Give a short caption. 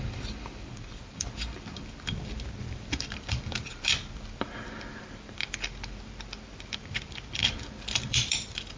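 Scattered small metallic clicks and taps from a brass euro cylinder lock being handled and worked with a white plastic tool pushed into it.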